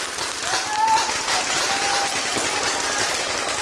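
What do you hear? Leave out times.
Footsteps and rustling of clothing and gear close to the microphone as a person moves along a forest trail, with distant voices calling now and then.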